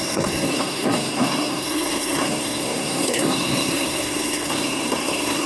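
A steady mechanical hum made of several fixed tones, with a couple of short knocks about half a second and a second in.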